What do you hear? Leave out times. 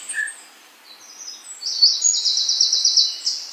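Songbirds singing.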